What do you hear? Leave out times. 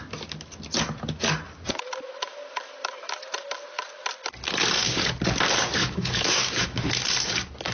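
Hands squishing, stretching and pressing thick slime, giving a rapid run of wet clicks and pops from trapped air.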